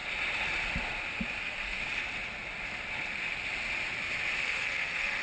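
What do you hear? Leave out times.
Whitewater rapids rushing steadily around an inflatable raft.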